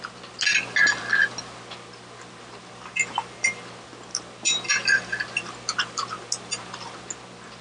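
Metal fork clinking and scraping on a ceramic plate while picking up fish and rice: two clusters of sharp, briefly ringing clicks, about a second in and again near the middle, then scattered lighter ticks.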